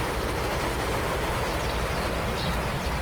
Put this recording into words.
On the coast, The sound of birds, Sound of the waves, High tide time, aircraft, Zoom H2n MS+XY